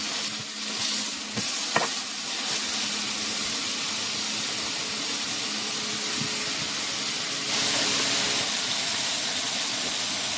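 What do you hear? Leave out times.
Ground-beef hamburger patties sizzling steadily on a hot electric griddle at about 350–375 °F, with a few faint pops.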